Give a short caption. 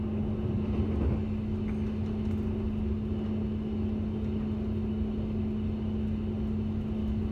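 Diesel passenger train running at speed, heard from inside the carriage: a steady drone and hum with the rumble of the wheels on the track.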